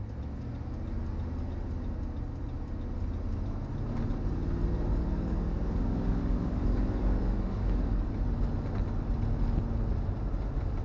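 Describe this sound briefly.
1952 Ford F1 pickup's engine and road noise while towing a loaded trailer: it runs steadily, eases off and quietens as the truck slows.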